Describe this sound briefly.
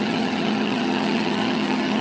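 Loaded logging truck's diesel engine running at a steady low speed as it works down a muddy dirt road, getting gradually louder as it comes closer.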